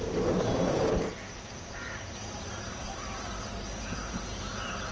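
Crows cawing several times over a steady outdoor background hiss, with a louder, harsh burst of sound about half a second in.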